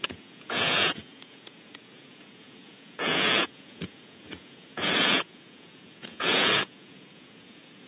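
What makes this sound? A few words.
barn owl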